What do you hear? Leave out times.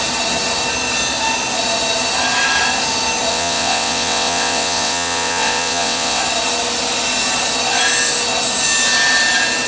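Laguna 14|12 bandsaw running with a steady hum and whine, its blade cutting into a dovetail pin board in short passes to clear the waste.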